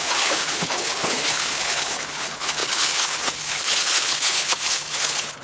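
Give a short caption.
Battered food deep-frying in hot oil.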